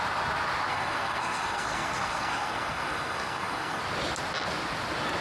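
A hand tool clicking sharply against a heavy battery cable as its insulation is scored, twice in quick succession past the middle and once more just after, over a steady hiss. A faint quick run of high ticks comes early on.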